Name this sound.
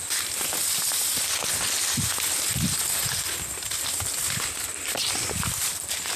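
rustling leaves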